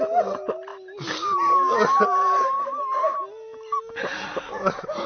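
A group of men and women crying together: overlapping sobs and whimpers, with one voice holding a long high wail for about two seconds and gasping in-breaths between cries.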